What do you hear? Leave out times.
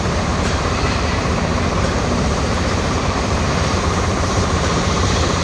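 Tractor diesel engine running steadily, driving a tractor-mounted HTP (high-pressure) sprayer pump, under the steady hiss of the spray jet.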